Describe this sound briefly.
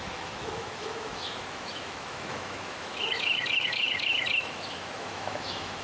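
Songbirds singing.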